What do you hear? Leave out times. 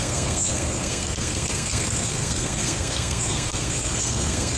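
Small finches, American goldfinches and pine siskins, giving short high chirps now and then while feeding, with light wing flutters as birds come and go at the feeder.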